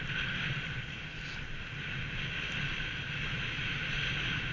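Snowboard sliding downhill through soft snow, a steady hiss of the board on the snow mixed with wind rushing over the microphone.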